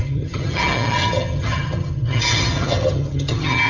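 Pedestal spot welding machine with copper electrode arms giving a steady low electrical hum for nearly three seconds. Three short metallic clinks ring out over it, about a second apart.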